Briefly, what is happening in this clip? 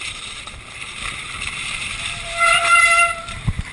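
Mountain bike rolling down a rough, rocky track: a steady rattle and rumble of tyres and bike over stones.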